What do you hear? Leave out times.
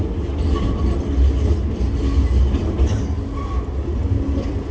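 Enoshima Electric Railway 300 Series electric train running along the track, heard from inside the front car: a continuous low rumble of wheels on rail with a steady low hum and a few faint clicks.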